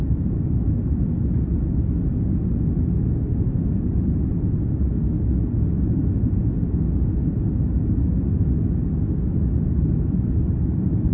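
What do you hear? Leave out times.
Airbus A330-200 engines at takeoff power, heard inside the passenger cabin as a steady, loud, deep rumble with rushing air through the takeoff run and initial climb.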